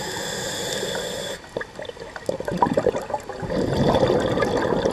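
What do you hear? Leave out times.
Diver breathing through a scuba regulator, heard underwater.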